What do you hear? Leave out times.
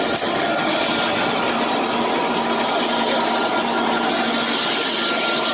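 Steady din of a huge crowd of pilgrims, with a couple of faint steady hum tones underneath.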